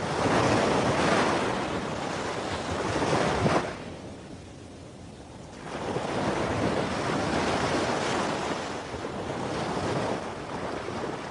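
Soft rushing noise that sounds like surf or wind, with no engine or propeller tone: it swells for a few seconds, drops into a lull about three and a half seconds in, then swells again more gently.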